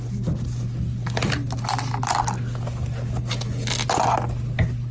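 Hands rustling a cloth drawstring bag and handling small plastic tool packets taken out of it, in a few short bursts about two seconds and four seconds in. A steady low hum runs underneath.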